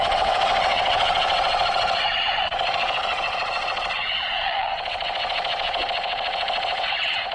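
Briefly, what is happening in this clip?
Battery-powered toy machine gun firing.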